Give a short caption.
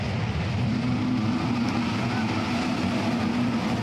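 Several dirt bike engines racing together, revving up and down with brief rising whines as riders accelerate.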